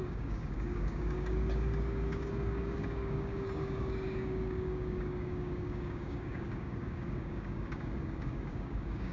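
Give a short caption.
Volvo B13RT tri-axle coach under way, heard on board: a steady low diesel rumble with a vacuum-cleaner-like whine, the 'hoover' sound.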